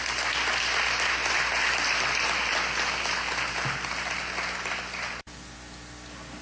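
Audience applauding, a dense even clatter of many hands that cuts off suddenly about five seconds in.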